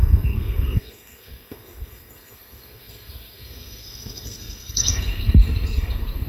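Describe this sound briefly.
Low rumbling with repeated dull thumps on the microphone.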